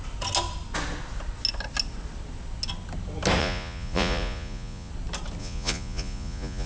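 Wrench on the brake-line flare nuts of a Buick Powermaster brake unit as they are loosened: scattered sharp metal clicks and taps, with two brief noisy sounds just after the middle.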